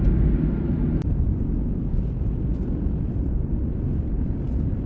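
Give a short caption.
Steady low rumble of tyres and engine from a vehicle driving along a highway, heard from inside the cab.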